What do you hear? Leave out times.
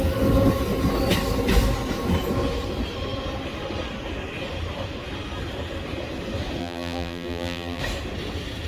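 Indian Railways passenger coaches running on a curve, heard from on board.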